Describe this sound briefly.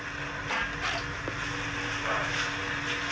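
A steady mechanical hum over a noise bed, broken by a few faint clicks and small knocks.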